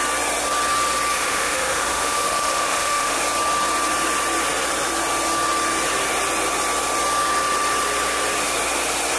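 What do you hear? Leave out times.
Handheld hair dryer blowing steadily: a continuous rush of air with a constant whine.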